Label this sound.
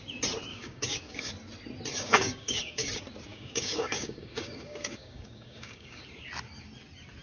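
spatula on wok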